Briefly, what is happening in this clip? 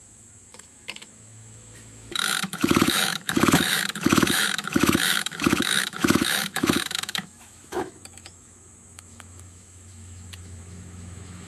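Recoil starter of a Shindaiwa 685 chainsaw pulled repeatedly in two runs of about seven quick pulls each, turning the engine over without it firing. The spark plug is out of the cylinder and held to the engine in its boot, a spark check. A single sharp knock comes between the two runs.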